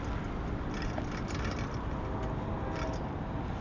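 Steady rumble of street traffic and a moving bicycle, with scattered light clicks and rattles from the bike. A faint siren tone creeps in near the end.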